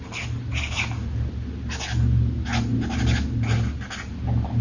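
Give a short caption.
Sharpie marker writing on a pad of pink sticky notes: quick runs of short strokes with brief pauses between them, over a low steady hum.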